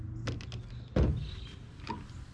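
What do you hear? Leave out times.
Corded electric car polisher running with a foam cutting pad and cutting compound against a truck's painted body panel: a steady low hum with scattered clicks and knocks.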